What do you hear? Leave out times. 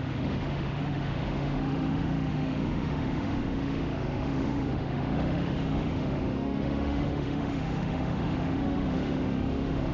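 Dual-sport motorcycle engine running continuously as the bike is ridden off-road, its pitch rising and falling with the throttle.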